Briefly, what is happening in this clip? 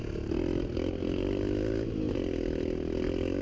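Dirt bike engine running under way, its pitch rising and falling as the throttle is opened and closed.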